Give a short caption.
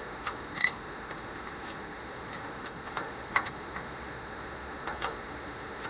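Combination wrench clinking on a nut of a race car's rear-end housing as it is turned by hand: irregular sharp metal clicks, a few at a time, over a steady low hum.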